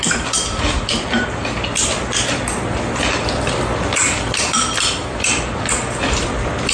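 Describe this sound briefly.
Metal chopsticks and spoons clicking and clinking against bowls and a metal tray while eating, many small irregular clicks.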